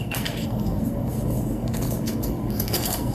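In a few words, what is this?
tool accessories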